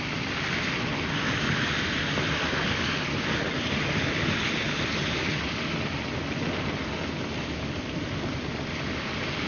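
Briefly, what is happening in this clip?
Steady road noise from a Honda Civic driving on a wet, slushy snow road.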